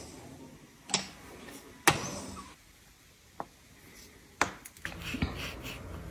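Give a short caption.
Hand tools working a slab of clay.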